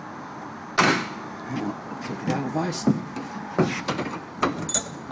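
A single sharp metal clank about half a second in, then several lighter knocks and clicks from handling the tank, tools and cast-iron bench vise.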